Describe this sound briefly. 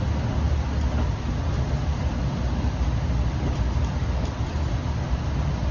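E653-series INAHO limited express train running, heard from inside the passenger car.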